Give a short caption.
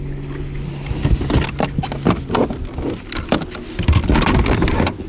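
Handling noise: a plastic fish-measuring board and a bass knocking and scraping against the kayak's plastic deck as the fish is laid on the board and measured. The knocks come in clusters.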